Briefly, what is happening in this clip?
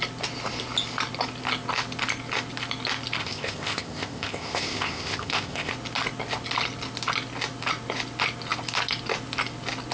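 Close-miked chewing and crunching of food, with many small crisp crunches all through, over a steady low hum.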